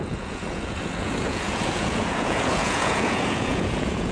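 Jet engines of an Airbus A320-family airliner rolling along the runway: a rushing noise that builds to its loudest about two and a half seconds in, then eases slightly. Wind buffets the microphone throughout.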